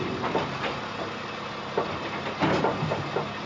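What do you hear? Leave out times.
1999 Crane Carrier garbage truck with an Impac CSL body running.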